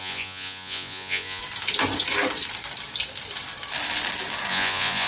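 Soya-chunk pakoras deep-frying in hot mustard oil in a kadai, sizzling with a steady crackle of small pops, and a short scrape of the spatula about one and a half seconds in. The sizzle gets louder about three and a half seconds in.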